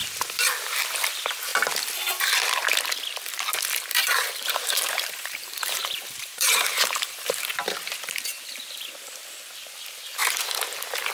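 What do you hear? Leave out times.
Wire-mesh skimmer scraping and clinking against a large metal wok as cooked beef rib bones are lifted out of the broth. The clatter comes in bursts with quieter stretches between.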